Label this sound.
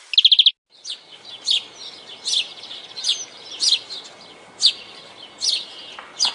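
songbird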